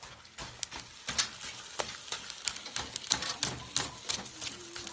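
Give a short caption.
Steel ladle stirring thick semolina halwa in a steel pot, scraping and clicking against the metal.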